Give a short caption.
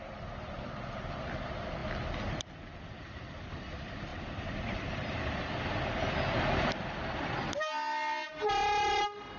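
First-generation diesel multiple unit running at the platform.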